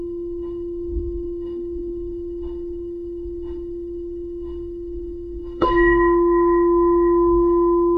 A short 10 minute meditation in the basement studio of Berkshire Pilates. The fading sound of the meditation bell reveals traffic, notably the low rumble of engines and boom of car stereos. The electric heater buzzes and clicking as it warms-up and together with the clock adds a sense of constancy to the sound of the space. (Spaced pair of MKH 8020s + SD MixPre6)